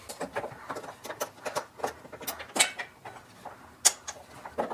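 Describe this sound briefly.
Irregular light metallic clicks and ticks of a ratchet and spark plug socket working a spark plug loose.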